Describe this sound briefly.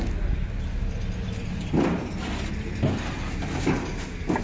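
Bricks being loaded by hand into a tipper trailer, knocking as they are set down on one another: about seven separate clunks.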